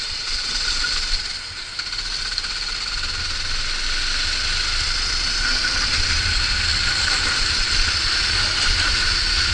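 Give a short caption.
Onboard sound of a racing kart's engine running at speed, a steady high-pitched engine note with low wind buffeting on the microphone.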